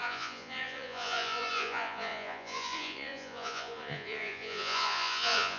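Dairy goat kids bleating several times, over a woman's voice amplified through a microphone.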